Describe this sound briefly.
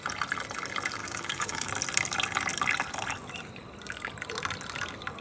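Coffee pouring from a French press into a stainless steel camping mug.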